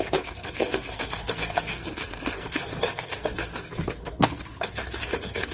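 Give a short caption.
Closed plastic bottle of water and poster paint being shaken hard by hand: a fast, continuous rattle and slosh of liquid against the plastic.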